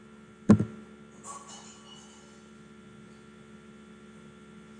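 Steady electrical hum from the recording setup, with one sharp click a little under a second in.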